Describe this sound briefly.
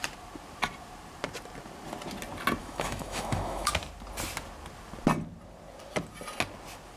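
Light clicks, taps and rubbing as a metal tin of filler and a tube of hardener are handled on a table and the tin's lid is opened.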